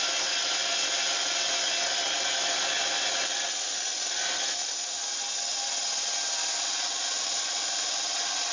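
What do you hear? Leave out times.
Small bench belt sander running steadily while a steel knife blank is ground against the abrasive belt to shape the bevel.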